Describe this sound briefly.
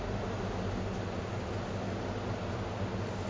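Steady hiss with a low, even hum underneath: constant background noise with no speech and no distinct events.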